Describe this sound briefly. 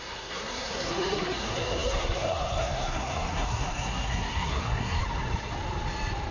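Electric dirt bike's motor whining under acceleration.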